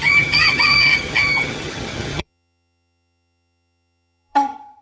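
A rooster crowing: one drawn-out crow of several rising and falling segments over a steady hiss, cut off abruptly about two and a half seconds in. Near the end comes a single short chime-like tone that fades quickly.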